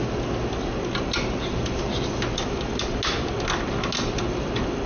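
Irregular light clicks and ticks of small parts being handled inside an open desktop PC case, about ten in all, the sharpest a little past three seconds in, over a steady low hum.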